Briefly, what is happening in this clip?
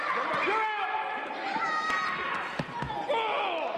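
Players shouting, yelling and screaming through a dodgeball game, with two high held screams, while rubber playground balls bounce and smack on the hardwood gym floor. It all echoes in the large hall.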